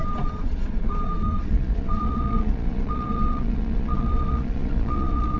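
Construction machine's reversing alarm beeping at a steady pitch, about once a second, each beep about half a second long, over the steady low running of a backhoe loader's diesel engine. A sharp click near the end.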